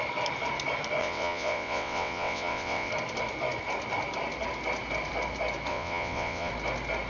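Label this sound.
model train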